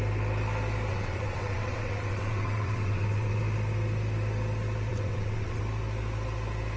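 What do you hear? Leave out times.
JCB 3DX backhoe loader's diesel engine running with a steady low hum.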